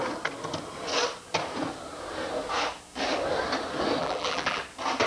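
Skateboard wheels rolling and rasping across the concrete of an empty swimming pool, rising and falling as the skater carves the walls, with several sharp clacks of the board.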